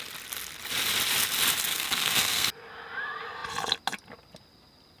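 A person slurping cold bean sprout soup: a long sucking hiss that stops abruptly about two and a half seconds in, then a few faint clicks.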